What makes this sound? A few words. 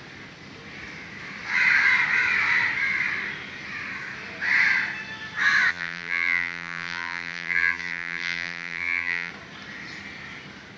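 crow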